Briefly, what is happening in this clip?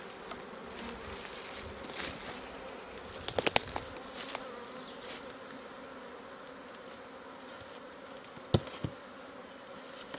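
Honeybees from an opened hive buzzing in a steady hum, with a few sharp knocks and scrapes of wooden hive boxes and frames being handled.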